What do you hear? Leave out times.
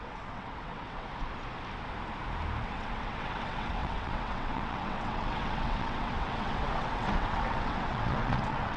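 Airbus H135 helicopter's twin Pratt & Whitney PW206B3 turboshaft engines running on the ground with a steady turbine whine, the sound gradually growing louder.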